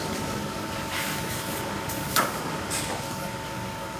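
Hydraulic CNC turret punch press running with a steady hum in a factory, broken by a few scattered knocks, the loudest about two and a half seconds in.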